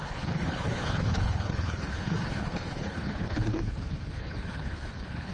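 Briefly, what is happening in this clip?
Motorcycle engine running while the bike rides a muddy, gravelly dirt road, with a low rumble throughout.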